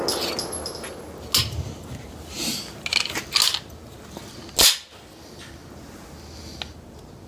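The echo of a 9mm pistol shot dies away under the range roof. Then come the metallic clicks and clacks of the SCCY CPX-2 being reloaded by hand, with a cluster about two and a half to three and a half seconds in and one sharp clack about four and a half seconds in.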